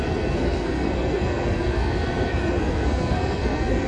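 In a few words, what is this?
freight train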